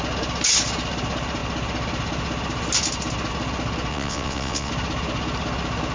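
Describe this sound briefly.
Diesel-hydraulic locomotives idling, a steady low engine hum.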